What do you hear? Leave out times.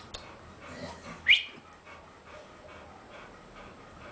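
American Staffordshire terriers making short sounds.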